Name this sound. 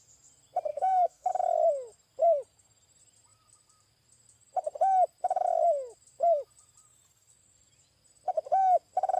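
dove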